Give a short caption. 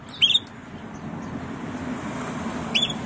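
Red canaries calling: a hen's short, sharp chirps at irregular intervals, sometimes two or three in quick succession, answered by a male canary.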